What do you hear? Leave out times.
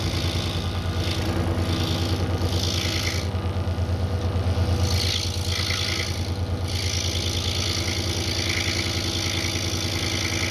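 DEWALT scroll saw running and cutting through the board along a curved letter outline: a steady motor hum under a higher cutting noise that fades and returns a few times as the work is fed.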